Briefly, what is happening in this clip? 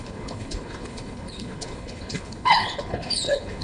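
Golden retriever puppies whimpering and yipping in short, high cries that fall in pitch.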